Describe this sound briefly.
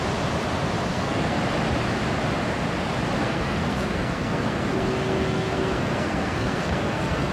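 Steady rush of heavy ocean surf breaking.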